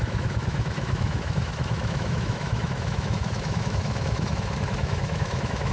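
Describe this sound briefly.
The engine of a vintage two-wheeled walking tractor running steadily as it pulls a plough, with a low, rapid, even beat.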